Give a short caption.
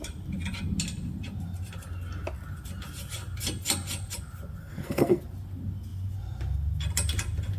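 Light metallic clicks and ticks of nuts being threaded by hand onto steel U-bolts, irregular with a few sharper taps, over a steady low hum.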